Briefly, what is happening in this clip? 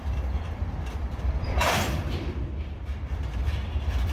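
Double-stack intermodal freight cars rolling past on the rails.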